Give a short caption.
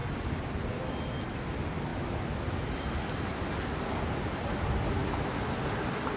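Steady traffic noise of cars and buses on a busy city street, a continuous low rumble of engines and tyres.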